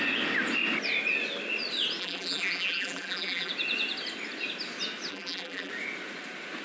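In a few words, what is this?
bird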